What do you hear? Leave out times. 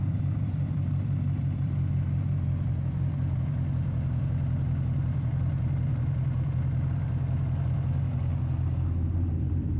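Supercharged 6.2-litre LT4 V8 from a 2019 Camaro ZL1 running.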